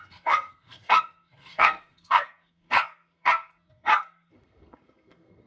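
Black-and-white spaniel-type dog barking at a cat: eight sharp barks at about two a second, stopping about three and a half seconds in.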